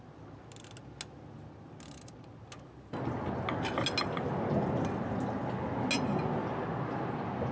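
Short runs of clicking from a hand tool loosening the 10 mm bolts on a Cummins diesel's thermostat housing. About two and a half seconds in, a steady hiss comes in, with scattered light metal clinks as the housing is worked loose and pulled off.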